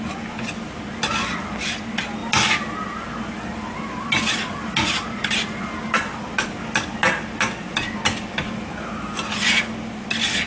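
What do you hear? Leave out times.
A slotted metal spatula scrapes and taps against a stainless steel frying pan as scrambled eggs are stirred, giving irregular sharp clicks and scrapes. A steady low hum runs underneath.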